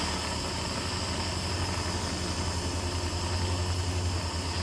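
Hand-held propane torch burning steadily with a fluttering roar and hiss while heating a cast iron hand wheel hub to expand it.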